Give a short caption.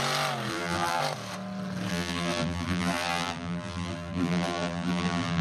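Mud racing truck's engine revving hard as it drives through the mud, its pitch climbing and dropping over and over.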